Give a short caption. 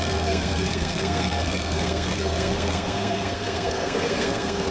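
Benchtop drill press running steadily, its motor and spindle humming, while a fine bit bores stitching holes through a leather sheath face.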